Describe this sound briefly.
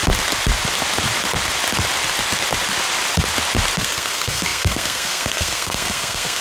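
Heavy rain.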